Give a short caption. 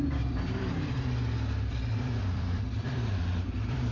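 An off-road vehicle's engine runs steadily.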